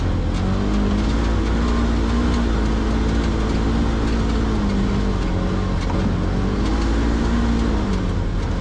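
A 2015 Polaris Ranger 900 XP side-by-side heard from inside its open cab while driving on rough ground. Its twin-cylinder engine runs under load, its pitch rising and falling several times as the throttle is worked. Light rattles and clicks come from the machine over the bumps.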